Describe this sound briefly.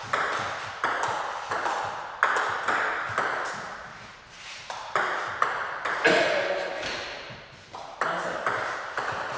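Table tennis ball clicking off the bats and the table during rallies: sharp, hollow ticks in a quick, even rhythm.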